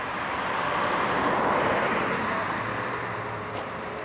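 A car passing by: road noise that swells to a peak about halfway through and then fades away.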